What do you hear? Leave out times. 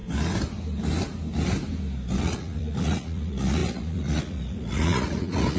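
Audi RS6 C6's twin-turbo V10 revved over and over.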